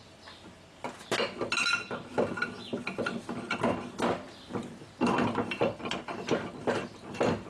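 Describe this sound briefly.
Steel ball joint press parts (adapter cups, spacer block and C-frame) clinking and knocking against a rusty Dana 30 steering knuckle and steel bench as the press is fitted.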